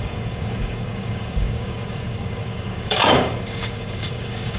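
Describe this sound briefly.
Clear plastic produce bag crinkling as a head of lettuce is handled over a wooden chopping board, above a steady low hum.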